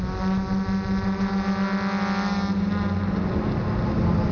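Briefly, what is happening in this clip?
S-500 quadcopter's motors and propellers running in flight, heard close up from the onboard camera: a loud steady buzz whose pitch shifts up and down as the throttle changes.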